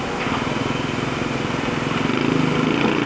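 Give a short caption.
Motorbike running through slow street traffic, heard from the bike itself, with road and wind noise.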